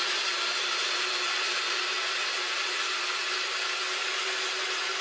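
Ninja Precision Processor's motor base running steadily, spinning the auto-spiralizer's spaghetti blade disc as zucchini is pushed down through it and cut into noodles.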